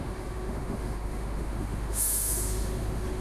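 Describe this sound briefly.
Truck engine and road noise heard inside the cab while driving: a steady, unbroken drone.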